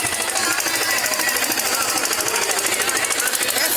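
A rapid, steady mechanical rattle of about ten or eleven pulses a second, with faint voices underneath.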